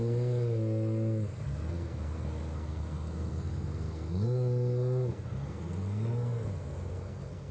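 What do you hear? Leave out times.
Ferrari F355 V8 engine idling, blipped a few times in quick pairs.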